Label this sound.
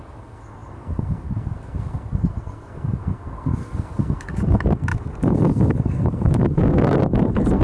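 turboprop airliner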